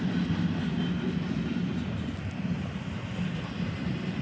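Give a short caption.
A freight train of empty double-stack well cars rolling past close by: steel wheels running on the rails in a steady, loud noise, with faint high ringing tones above it.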